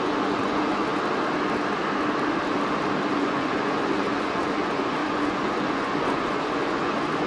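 Steady background noise with a faint low hum underneath, even and unchanging, with no speech.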